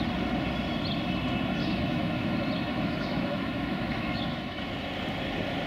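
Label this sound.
ambience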